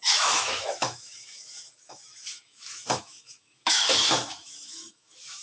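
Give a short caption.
Metal spoon stirring thick, sticky rice in a wok.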